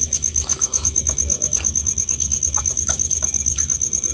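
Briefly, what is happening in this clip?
A cricket trilling without a break in one steady, high, fast-pulsing note. Beneath it come scattered soft clicks and smacks of hands eating rice and curry from steel plates.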